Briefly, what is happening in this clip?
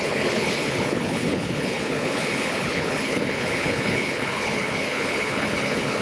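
Lockheed CC-130J Hercules taxiing past on its four Rolls-Royce AE 2100D3 turboprops with six-bladed propellers: a loud, steady propeller drone over a high turbine whine.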